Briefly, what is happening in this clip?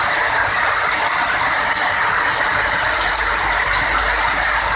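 Heavy rain falling steadily: an even hiss with frequent sharp drip clicks from drops striking nearby surfaces.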